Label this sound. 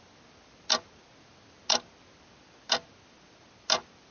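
clock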